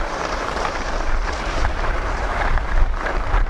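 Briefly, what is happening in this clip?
Skis scraping and hissing over packed snow during quick short turns on a groomed piste.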